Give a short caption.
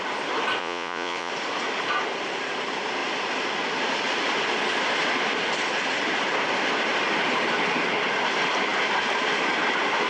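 Freight train of hopper wagons rolling past close by, a steady rumble of wheels on rail.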